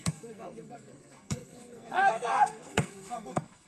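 A volleyball struck by players' hands during a rally: four sharp smacks spread over the few seconds, the last two close together, with players' shouts between them.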